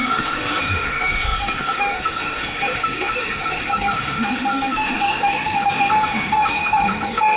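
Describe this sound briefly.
Bells on a flock of sheep jingling and clanking without a break, with sheep bleating now and then underneath.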